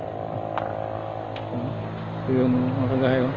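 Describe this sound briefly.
A motor running with a steady hum.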